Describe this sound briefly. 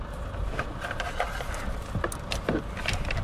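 Car wiring being handled behind the dashboard: scattered clicks, taps and rattles of plastic LVDS cable plugs and harness, with a cluster of clicks as plugs are fitted to the head unit's connectors. A steady low hum lies beneath.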